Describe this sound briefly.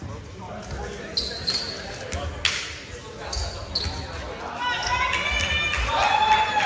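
Volleyball being hit with scattered sharp slaps, mixed with players' voices calling out, all echoing in a large gymnasium.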